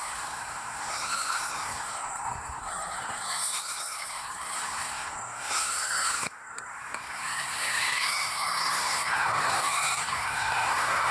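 130 mm micro racing quadcopter's Racerstar brushless motors and propellers whining on a 3S battery, the pitch swelling up and down again and again as the throttle is worked. The whine cuts back sharply about six and a half seconds in, then climbs again.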